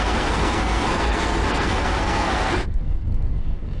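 Steady road and tyre noise with rushing wind from a vehicle driving at speed. About two and a half seconds in it cuts off suddenly to low wind buffeting on the microphone.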